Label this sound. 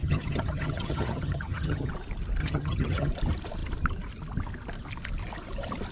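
water lapping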